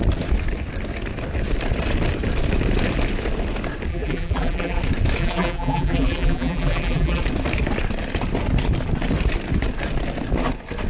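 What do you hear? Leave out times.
Mountain bike descending a dirt forest singletrack at speed: a steady rush of wind and tyre noise, with the rattle of the bike and sharp knocks as it runs over stones and roots.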